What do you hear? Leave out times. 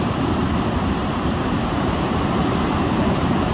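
Muddy water pouring over a wide concrete dam spillway and churning in the pool at its foot: a steady, loud rush of water.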